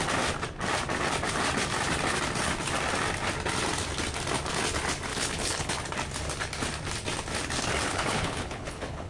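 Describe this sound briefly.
A shiny plastic snack packet crinkling as it is handled and cut open with scissors.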